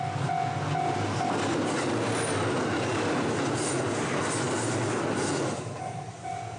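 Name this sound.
level crossing bell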